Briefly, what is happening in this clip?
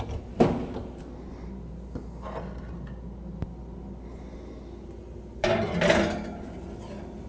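Oven door and metal baking pan being handled.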